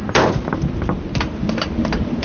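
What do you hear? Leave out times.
A steady low rumble with irregular sharp knocks and clicks over it.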